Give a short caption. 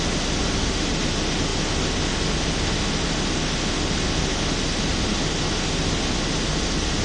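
Steady rushing noise, even and unbroken, with a low hum beneath it.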